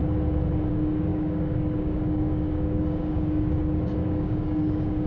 Wearmouth Bridge, Sunderland, UK - Bus journey into Sunderland City Centre
Travelling on a the Number 4 Bus into Sunderland City Centre. Leaving from the Northside of the Rive Wear ending up in John Street, Sunderland.
The original source recording has been processed, looped, layered and manipulated to show a more exciting, alternative way of experiencing the normal mundane way of travel, while still keeping the integrity and authenticity of the first captured recording.